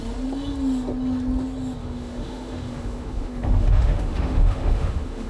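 Heavy truck machinery running: a steady whine that swells and dips in pitch over a low rumble, with a cluster of deep thuds about four seconds in.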